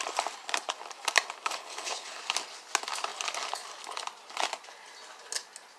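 A plastic chip bag crinkling and rustling in irregular crackles as a hand rummages inside it for chips. The rustling thins out over the last couple of seconds.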